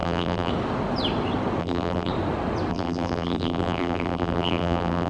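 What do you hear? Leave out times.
Steady rumble of road traffic.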